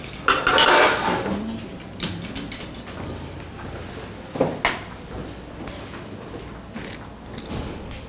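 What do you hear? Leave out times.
Ceramic plates and utensils clinking and knocking on a steel counter during plating.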